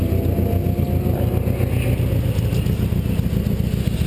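Overheated drift car's engine idling with a rough, steady rumble, sounding like a tractor.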